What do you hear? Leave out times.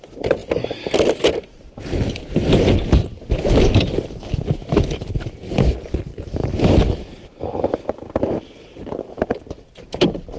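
Irregular knocks, clunks and rustling as ice-fishing gear is handled on a snowmobile's rear rack and in a fabric gear bag.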